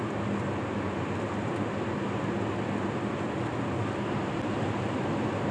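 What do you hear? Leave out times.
Steady road and engine noise of a moving car, heard from inside the cabin, with a low hum.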